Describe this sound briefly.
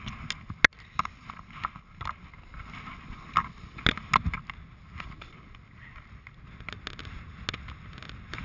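Snowboard sliding and carving down packed snow: a rough, uneven scraping of the board's base and edges on the snow, mixed with wind on the microphone and many sharp clicks and knocks.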